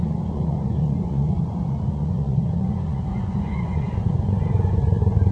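A motor engine running steadily nearby, a continuous low rumble.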